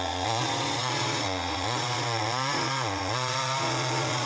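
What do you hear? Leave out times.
Chainsaw running at high revs while cutting through a tree trunk, its pitch wavering as the chain bites into the wood.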